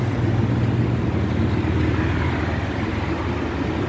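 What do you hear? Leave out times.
Steady low engine hum and road noise heard from inside a car creeping along in heavy traffic.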